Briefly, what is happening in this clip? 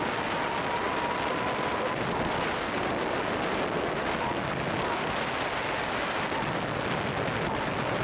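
Steady rushing wind and propeller noise picked up by the camera on board a Skywalker V2 FPV plane in flight.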